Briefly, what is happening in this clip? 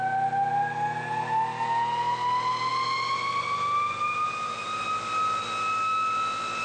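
Electric EV drive motor and rotor of a bench test rig spinning up.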